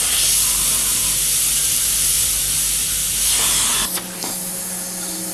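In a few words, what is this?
airbrush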